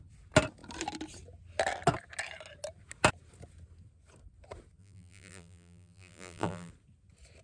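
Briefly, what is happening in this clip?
Irregular clinks, knocks and scrapes of hard objects being handled.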